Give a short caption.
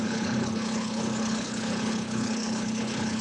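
A fishing boat's engine running steadily, an even drone with no change in speed.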